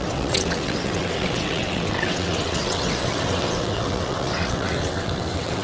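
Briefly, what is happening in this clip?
A large flock of birds calling, a scatter of short chirps and squawks over a steady low background rumble.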